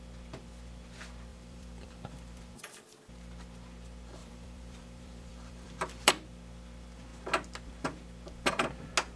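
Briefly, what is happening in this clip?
Small brass and steel parts of a hand-made ice pick clicking and clinking as they are fitted together and set down on a wooden workbench.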